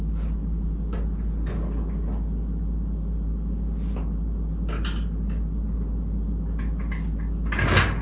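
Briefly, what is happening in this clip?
Scattered clicks and knocks of hands and tools working around an engine hanging in a car's engine bay.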